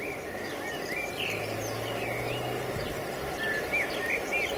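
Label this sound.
bird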